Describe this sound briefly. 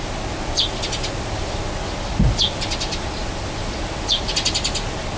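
Eurasian tree sparrows calling during a fight.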